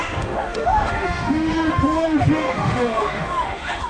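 Crowd of spectators shouting and cheering runners on, many voices overlapping, with one nearby voice calling out several times in the middle.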